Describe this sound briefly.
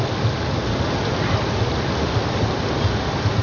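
River rapids rushing steadily over rocks and boulders, close to the microphone.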